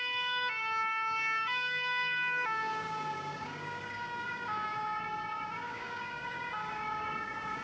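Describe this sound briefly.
Renault fire engine pulling out, its engine running and revving up.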